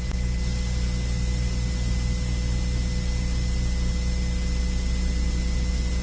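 Steady low drone of the survey aircraft's engines heard through the crew intercom recording, with faint steady high tones on top.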